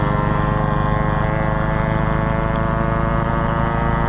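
Motorcycles running at a steady cruising speed side by side, a Yamaha RX100 two-stroke among them, giving one steady engine note. Right at the end the pitch starts to rise as an engine is revved.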